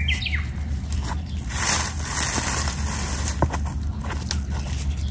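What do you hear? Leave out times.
Scuffs, rustles and light taps of a person clambering over a concrete wall among dry leaves and brush, over a steady low rumble.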